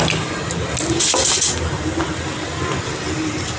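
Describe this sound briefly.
Cooked rice being spooned onto a plate: a few light clicks of the spoon against the plate.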